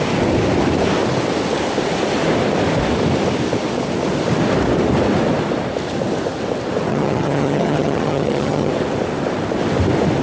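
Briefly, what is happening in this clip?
Sea surf washing in and out in slow swells, with wind blowing.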